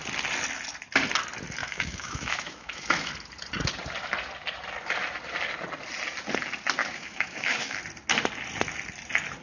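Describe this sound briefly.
Full-suspension mountain bike rolling over gravel, the tyres crunching the stones, with frequent short knocks and clatters as the bike is hopped and its wheels come down.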